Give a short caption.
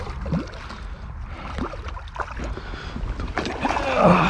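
Hooked fish thrashing and splashing at the water's surface while it is played on a light spinning rod.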